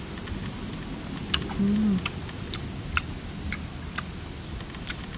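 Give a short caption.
Close mouth sounds of a person eating tangerine segments.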